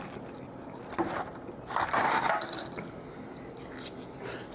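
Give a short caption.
Irregular crunching and crackling as a fork digs into a taco salad in a foil tray, breaking the deep-fried tortilla shell and chips.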